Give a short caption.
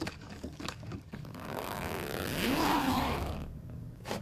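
A series of sharp knocks and clicks from hands handling something.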